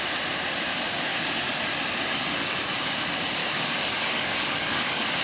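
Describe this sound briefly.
Small waterfall pouring over a wide rock ledge into a shallow pool: a steady rushing of falling water.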